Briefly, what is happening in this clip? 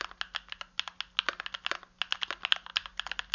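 Typing on a mechanical keyboard with lubed Tecsee Bubble 65 g linear switches, GMK keycaps and an aluminium plate.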